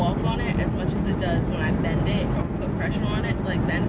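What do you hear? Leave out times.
A woman's voice over the steady road and engine noise of a moving car, heard from inside the cabin.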